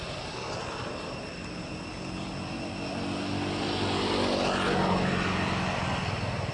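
Propeller aircraft passing by, its engine drone building to a peak about four and a half seconds in and then fading.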